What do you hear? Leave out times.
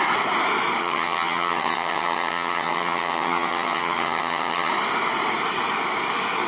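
Hand-held butane cartridge torch burning steadily, its flame jet hissing with a faint wavering whistle as it chars the top of a wooden beehive box.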